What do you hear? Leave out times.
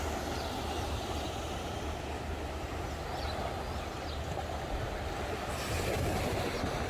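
Wind rumbling on the microphone over gentle surf washing onto the shore.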